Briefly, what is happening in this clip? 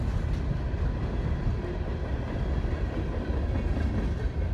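Norfolk Southern freight train's cars rolling past, loud, with a steady deep rumble of wheels on the rails that goes on without a break.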